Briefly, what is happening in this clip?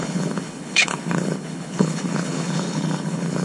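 Orange-and-white kitten purring steadily while its lower back is patted, a sign that it is content.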